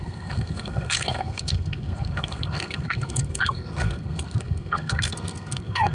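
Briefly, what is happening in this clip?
Water sloshing and lapping around a small wooden boat, with many sharp knocks and clatter against the hull over a steady low rumble.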